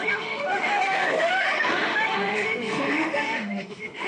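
Several children and adults chattering at once, overlapping voices that grow louder and higher-pitched about a second in, then ease off.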